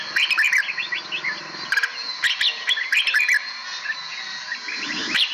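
Small songbirds in an aviary chirping and twittering in quick clusters of short, high notes, with a lull in the middle and a fresh burst near the end.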